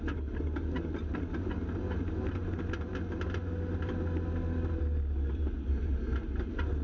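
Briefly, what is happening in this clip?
Side-by-side UTV engine running under load on a dirt trail, its pitch rising and falling with the throttle. Frequent rattles and knocks come from the chassis and roll cage over the bumps.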